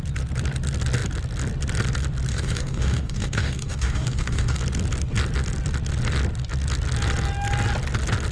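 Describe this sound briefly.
Road bike rattling hard over cobblestones: a dense, fast clatter of small knocks over a heavy low rumble.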